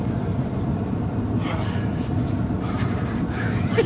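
Steady low rumble inside a running car. About four seconds in, a man laughs in a quick run of short bursts.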